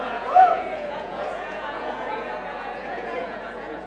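Several voices of a class chattering at once, overlapping and indistinct, with one voice briefly louder about half a second in.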